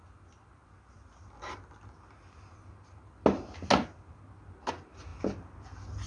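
A few light clicks and knocks of small plastic model parts being handled, the loudest pair about three and a half seconds in.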